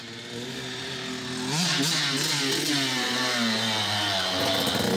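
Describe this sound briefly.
Dirt bike engine revving up and down as it is ridden, the pitch rising and falling with the throttle.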